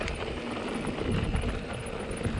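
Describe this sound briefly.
Mondraker Foxy mountain bike descending a dirt and gravel trail at speed: wind buffeting the microphone over the rumble of the tyres on the dirt, with scattered clicks and rattles from the bike over bumps.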